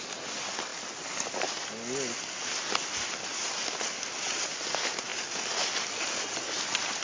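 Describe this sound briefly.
Footsteps and rustling as someone walks through tall, dry weeds and brush, with many small crackles of stems and leaves and the swish of camouflage clothing.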